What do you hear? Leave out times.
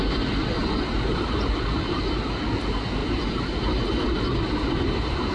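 Distant jet engines of an Airbus A319 running steadily as it lines up at the far end of the runway: a low, uneven rumble with a faint steady high whine above it.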